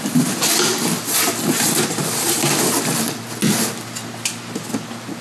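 Corrugated cardboard box flaps being folded down and handled, with soft rubbing and a few sharp taps and creaks scattered through, quieter toward the end.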